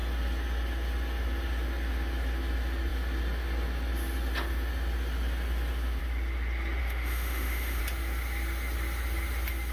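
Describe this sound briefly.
Mitsubishi FA-20 CNC wire EDM machine running.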